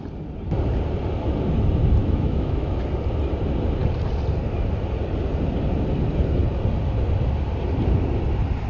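Steady low rushing noise, deepest and strongest at the bottom, stepping up a little about half a second in and then holding even.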